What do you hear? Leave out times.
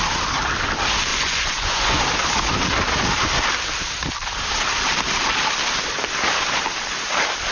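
Wind rushing over the microphone, together with skis scraping and hissing across soft spring corn snow.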